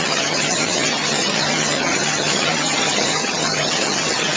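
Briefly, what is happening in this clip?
Fast-flowing floodwater rushing and churning down a street: a steady, loud rush of water that does not let up.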